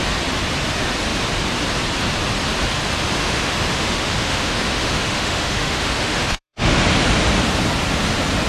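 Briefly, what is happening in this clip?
Large waterfall plunging down a rock face: a loud, steady rush of falling water.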